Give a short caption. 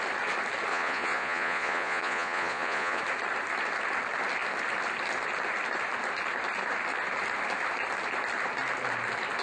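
Audience applauding.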